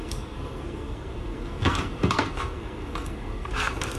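Light handling noises of wiring work: a few soft clicks and rustles of small parts and wire being handled on the workbench, a couple about two seconds in and more near the end, over a steady low room hiss.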